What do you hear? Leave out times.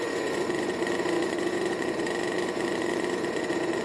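Petrol two-stroke RC car engines with tuned pipes idling: an RCMK 57cc twin and a 26cc Fuelie.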